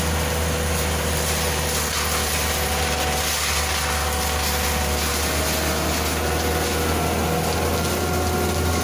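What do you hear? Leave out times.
CAT 299D3 compact track loader's diesel engine running steadily under load, driving its Cimaf forestry mulcher head, with a whine that drifts up and down in pitch. Brush and saplings are being shredded, heard as several short crackling bursts.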